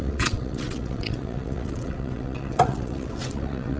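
Metal kitchen tongs placing shredded birria beef into a hollowed baked potato: a few soft clicks of the tongs and wet squishes of the meat. The sharpest click comes nearly three seconds in.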